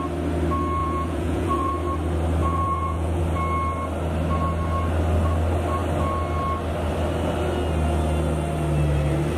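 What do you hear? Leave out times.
2022 Cat 216B3 skid steer's diesel engine running steadily as the machine is driven.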